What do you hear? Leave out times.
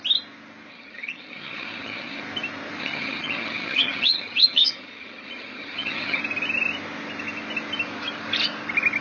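Caged black-crested bulbul (kutilang emas) singing.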